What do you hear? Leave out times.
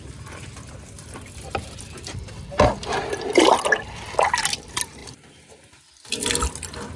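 Water poured from a plastic mug into a truck's plastic radiator tank, trickling and splashing into the filler neck.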